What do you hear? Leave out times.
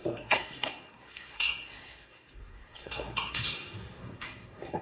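Chopsticks and a soup spoon clicking and clinking against ceramic bowls and a glass serving bowl, many sharp irregular clicks, with a few longer noisy stretches of eating in between.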